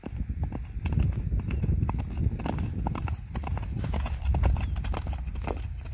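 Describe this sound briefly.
Hooves of a sorrel quarter pony mare trotting on a wet dirt road, a quick, steady run of clops.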